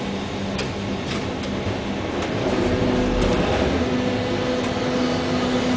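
Berlin U-Bahn train in motion, heard from inside the car: a steady rumble with a few clicks in the first two seconds, then a steady electric motor hum comes in about two and a half seconds in.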